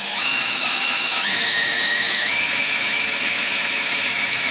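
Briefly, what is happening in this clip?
Power drill running with a steady whine, spinning the external dry-sump oil pump by its pulley to pump the old oil out of the system.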